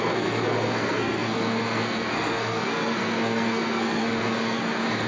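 Steady hum of a stopped New York City Subway R160 car with its doors open: its air conditioning and other on-board equipment running at a constant level, with a few low, steady tones under the fan noise.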